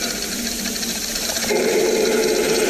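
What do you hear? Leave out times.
A spirit box sweeping through radio stations.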